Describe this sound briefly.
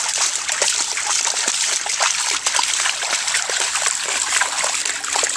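Dogs wading through shallow lake water: a continuous patter of small splashes and trickling water from their legs and paws.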